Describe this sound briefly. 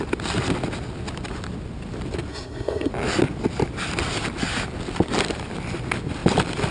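Clear plastic bag crinkling and a cardboard mailer being torn open by hand: irregular rustling with scattered sharp snaps of the tearing card.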